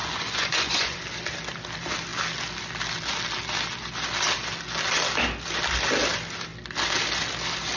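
Tissue paper rustling and crinkling in irregular bursts as hands unwrap it from a gift.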